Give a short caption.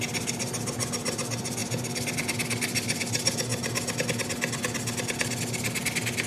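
A scrub pad rubbed hard in quick back-and-forth strokes over a wet, foamy wooden desk top, a steady scratchy scrubbing.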